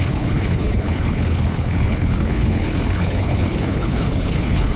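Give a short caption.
Quarter midget's single-cylinder Briggs & Stratton Animal engine running steadily as the car laps the track, heard close up from a camera mounted on the car.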